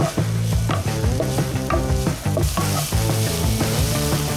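Diced onions and carrots sizzling in hot vegetable oil in a large frying pan, stirred with a utensil that taps the pan now and then. The sizzle grows louder about two-thirds of the way in.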